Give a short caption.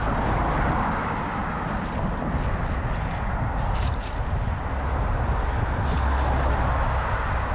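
Wind rushing over a bike-mounted camera microphone while cycling along a road, with passing car traffic.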